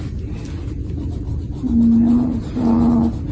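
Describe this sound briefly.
Wax crayons scratching and rubbing on paper in quick, uneven strokes.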